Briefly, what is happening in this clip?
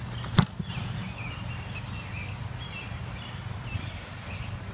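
An American football punt.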